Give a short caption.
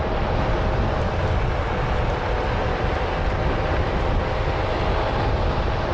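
Onewheel electric board's hub motor whining steadily as it rides over asphalt, several tones together above a heavy rumble of tyre and wind noise.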